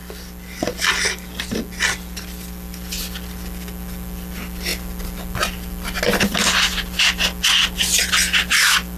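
Rubbing and scraping as a model rocket's shock cord is looped up and tucked into the body tube and the parts are slid together. The handling is faint at first, then a busy run of short scrapes and rustles starts about five and a half seconds in.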